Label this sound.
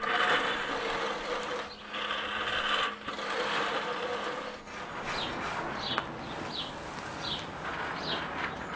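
lawn mower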